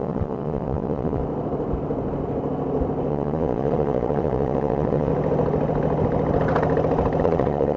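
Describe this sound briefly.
Motorcycle engine running steadily at road speed, with wind rumbling on the microphone.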